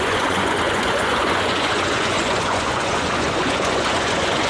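A creek running over rocks: a steady rush of water.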